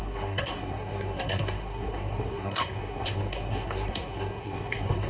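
Cutlery and dishes clicking lightly a handful of times, spaced irregularly, over a steady low hum.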